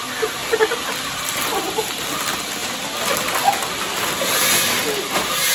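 Potato-chip packets crinkling and rustling as they are handled and torn open, with chips being eaten, under short chirping bird calls in the background.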